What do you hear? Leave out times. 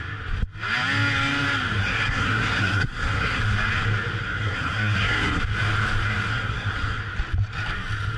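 Racing snowmobile's two-stroke engine heard from on board, revving up and down continuously as the sled is ridden around a snowcross track, with a few brief sharp dips in the engine note.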